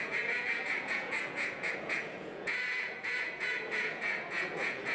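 Hand-held duck call blown in fast runs of quacks, about five a second, with a new run starting sharply about two and a half seconds in.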